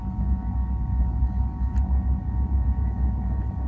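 Steady low rumble with a faint, even hum above it, and one faint click about two seconds in.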